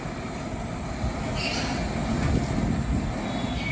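A steady low rumble with no clear rhythm or pitch.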